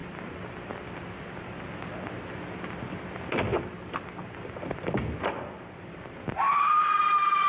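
A few sharp bangs about three and a half and five seconds in. Near the end a siren starts, winding up and then holding one steady wail.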